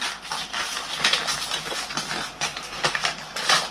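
Hands opening a small box and handling its packaging and the small parts inside: faint, irregular rustling with scattered light clicks and taps.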